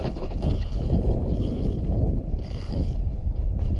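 Spinning fishing reel whirring and ratcheting as it works against a hooked, hard-running fish, with a sharp knock at the start. A steady low rumble of wind on the microphone runs underneath.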